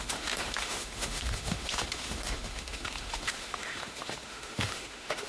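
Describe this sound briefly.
Soldiers' kit being handled: canvas and webbing rustling, with scattered small clicks and knocks of buckles, clips and gear.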